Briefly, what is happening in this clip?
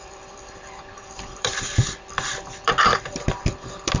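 Computer keyboard and mouse clicking in irregular bursts of sharp clicks and knocks, with quiet pauses between them. A faint steady hum of several tones sits underneath.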